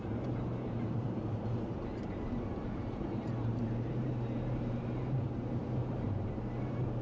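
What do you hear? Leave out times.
Steady road and engine noise inside a moving car's cabin.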